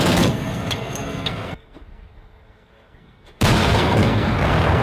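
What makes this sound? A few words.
tank gun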